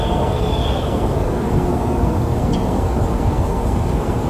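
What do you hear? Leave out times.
Woodland ambience.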